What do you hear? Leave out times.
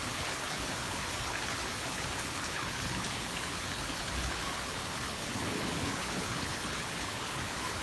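Steady rain falling on garden leaves, lawn and paving, an even hiss throughout.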